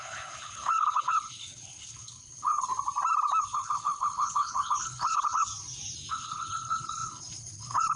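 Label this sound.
zebra dove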